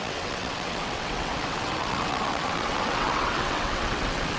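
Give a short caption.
Muddy floodwater pouring over a low diversion dam's weir and churning below it, a steady rushing noise: the river in flood overtopping the dam.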